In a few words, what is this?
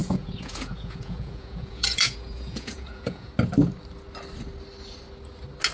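dishes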